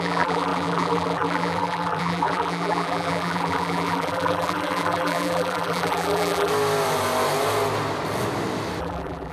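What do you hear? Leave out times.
Pro Street two-wheel-drive pulling truck's engine running hard under load during a pull.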